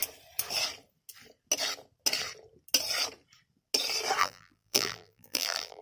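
Metal spatula scraping and clanking in a kadai as cooked vegetables are stirred and tossed, short strokes about two a second with brief pauses between.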